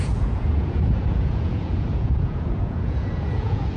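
Wind buffeting the microphone outdoors: an uneven low rumble that swells in gusts, with a short hiss just after the start and a sharp thump a little past halfway.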